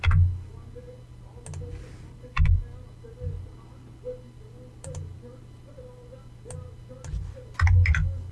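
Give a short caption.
Sparse, faint clicks of computer keys and mouse buttons: about a dozen single clicks and a few quick pairs, spaced unevenly.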